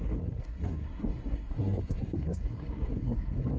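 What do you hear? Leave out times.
Wind buffeting the microphone on a boat at sea: a loud, uneven low rumble that surges and eases in gusts.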